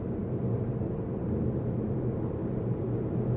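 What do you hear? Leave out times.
Car driving at highway speed, heard from inside the cabin.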